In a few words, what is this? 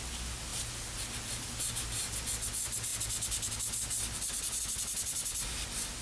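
marker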